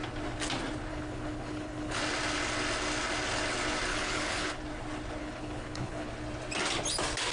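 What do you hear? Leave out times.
Heiwa Bunny Girl pachinko machine playing: steel balls fired by the launch handle clatter through the pins in a dense, rapid run of clicks.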